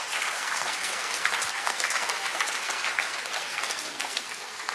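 Audience applauding, the clapping thinning out and fading away toward the end.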